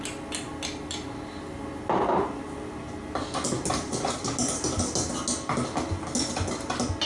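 Light clinks of a measuring spoon. About two seconds in comes one loud knock against a stainless steel mixing bowl, then a quick run of clinking and scraping as a utensil stirs dry ingredients in the bowl.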